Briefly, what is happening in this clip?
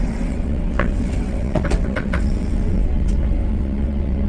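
Steady low rumble and hum of the Indian Pacific passenger train.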